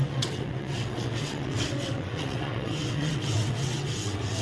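Cloth rubbing along the blades of a ceiling fan in repeated wiping strokes as the fan is cleaned.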